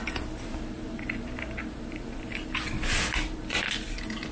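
Flush cutters snipping through the plastic of a GoPro Hero 6 housing to free the glued rear LCD: two sharp snaps about three and three and a half seconds in, with faint handling clicks around them.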